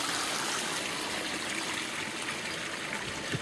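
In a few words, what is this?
water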